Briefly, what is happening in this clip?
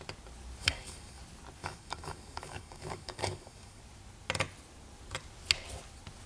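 Scattered clicks, taps and light scrapes of a hex screwdriver and metal airgun parts being handled while the cheek rest screw of an FX Wildcat air rifle is undone and the parts are set down on a table, over a low steady hum.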